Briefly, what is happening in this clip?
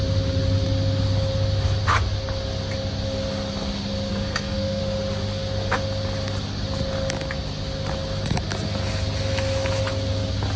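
A steady low hum with a few faint clicks and scrapes, the background sound of a large indoor hall.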